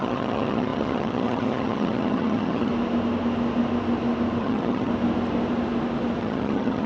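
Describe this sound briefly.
Steady hum of electric double-deck commuter trains standing at a station platform: one constant low tone over an even rushing noise.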